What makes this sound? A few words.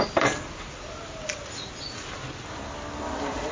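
chopsticks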